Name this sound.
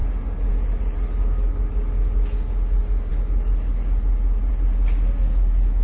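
train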